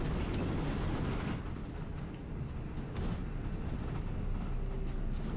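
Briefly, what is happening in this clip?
Cabin noise of a double-decker bus under way: a steady low engine and road rumble, easing slightly a couple of times as it slows.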